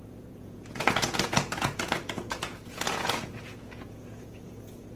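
A deck of tarot cards being shuffled: a rapid run of crisp card clicks starting about a second in, then a shorter run just after.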